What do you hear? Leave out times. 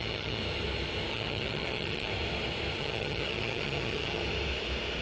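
Ender 3-S1 Pro 3D printer running as it prints its first layers.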